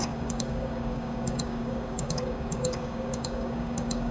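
Computer mouse button clicking: about seven quick press-and-release double clicks, spaced roughly half a second to a second apart.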